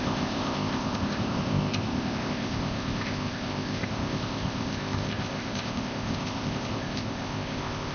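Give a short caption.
Steady hum and rush of kitchen ventilation.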